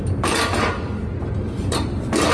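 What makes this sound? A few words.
hand truck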